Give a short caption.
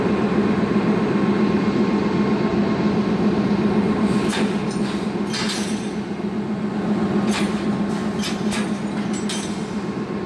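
Alsthom diesel-electric locomotive idling with a steady low hum.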